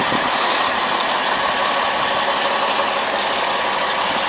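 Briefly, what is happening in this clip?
2004 Sterling LT9500 plow truck's diesel engine idling steadily.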